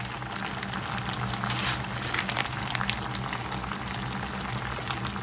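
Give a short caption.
Daikon, fried tofu and pork simmering in broth in a frying pan, bubbling steadily, with scattered clinks and taps of a metal spoon and wooden utensil against the pan. A steady low hum runs underneath.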